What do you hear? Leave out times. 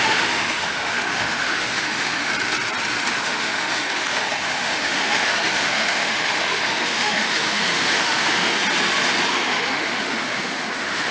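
Marx No. 666 O-27 toy train running on tinplate track: the steady whirr and rattle of the locomotive's electric motor and the wheels on the rails.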